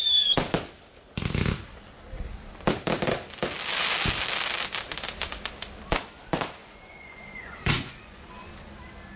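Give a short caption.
Fireworks display.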